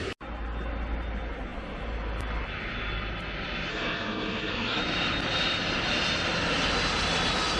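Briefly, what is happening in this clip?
Loud jet-engine noise of airliners passing low overhead on landing approach.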